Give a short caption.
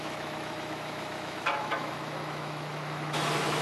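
Volvo BL61 backhoe loader's diesel engine running steadily, its low hum stepping up and down in pitch a few times.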